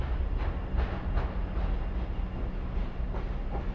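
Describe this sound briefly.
Freight train rolling along the track: a heavy, steady low rumble.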